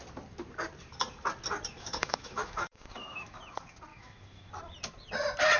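An Aseel rooster starts a long, steady crow near the end. Before it come scattered clicks and taps, a brief rustle about three seconds in, and a few faint short clucks.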